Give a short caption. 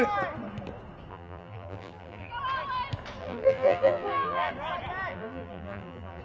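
Scattered shouts and calls from soccer players and people on the sideline, too distant to make out.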